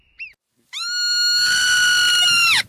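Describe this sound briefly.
Parrot calling: three short chirps.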